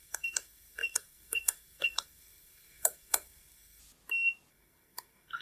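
Keys on a DK50 wireless gate keypad being pressed four times in quick succession, each press a soft click with a short high beep, as the 5678 code is entered. Two more clicks follow, then a longer beep. A lower-pitched tone starts near the end.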